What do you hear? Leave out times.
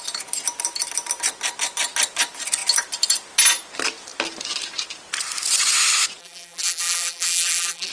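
A screwdriver scraping and picking rust and debris out of the rusted slot in the cast-iron base of a Record No. 5 vise: a fast run of scratchy clicks.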